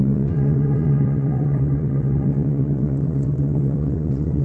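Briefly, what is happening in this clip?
Steady low hum and rumble of an aerial cable car in motion, heard from inside the cabin.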